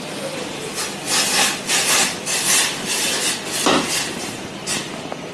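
A cooking utensil rubbing and scraping in a pot as oats are added and stirred, in a series of short rasping strokes, with a sharp knock about three and a half seconds in.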